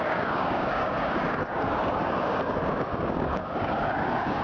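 Loud, steady rush of strong headwind on a bicycle-mounted camera's microphone, mixed with the noise of cars passing on the highway alongside.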